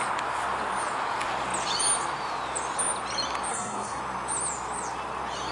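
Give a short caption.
Steady drone of a De Havilland Dash 8-300's twin Pratt & Whitney PW123 turboprops as it climbs overhead.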